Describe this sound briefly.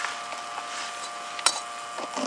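Camping hot-water boiler running with a faint steady hum. A hand handling the canister stove and its metal windscreen makes a few short clatters and rattles.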